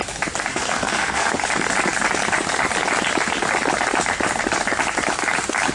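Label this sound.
applause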